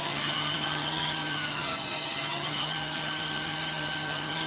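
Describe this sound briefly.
Gas-powered two-stroke rescue saw running at high revs.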